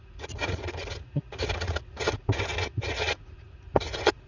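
Yamaha VMax master cylinder body being rubbed back and forth on sandpaper, a series of short scraping strokes with brief pauses between them, taking the paint off the area where it seals.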